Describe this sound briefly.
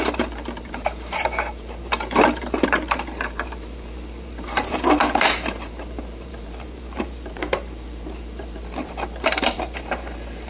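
Scattered plastic clicks and knocks from a pink toy microwave being handled, its small parts and door snapping.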